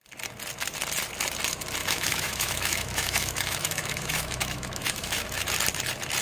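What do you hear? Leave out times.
Clear plastic wrapper of a tube of Center Fruit ball-shaped gum crinkling as it is handled and opened.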